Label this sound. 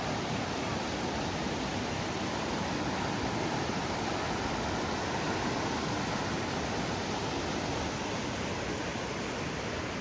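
rushing water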